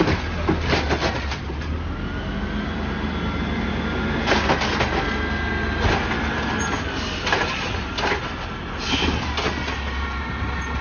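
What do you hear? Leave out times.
Peterbilt 320 garbage truck with a DaDee Scorpion automated side-loader arm at work.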